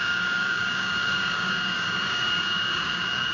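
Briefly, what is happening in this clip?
de Havilland Venom's Ghost turbojet running on the ground, a loud jet roar with a steady high whine.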